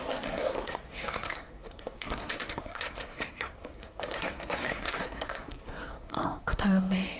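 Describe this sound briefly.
Close-miked crinkling and rustling of cosmetics and their packaging being handled, with many small irregular clicks.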